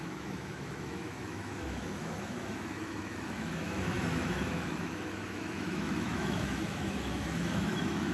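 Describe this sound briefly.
Upright vacuum cleaner running on carpet, its motor and brush roll making a steady noise.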